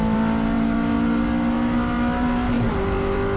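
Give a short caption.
MG ZR 170 race car's engine running hard, the note climbing through each gear and dropping back at every upshift.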